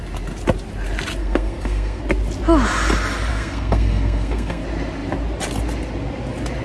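Footsteps on a hard path at a walking pace, over a steady low rumble of wind or distant traffic. About two and a half seconds in comes a short falling breathy vocal sound, like a gasp or sigh.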